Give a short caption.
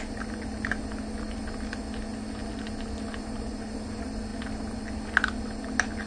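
Dachshund puppies crunching dry kibble from a bowl: irregular small crunches and sharp clicks, over a steady low hum.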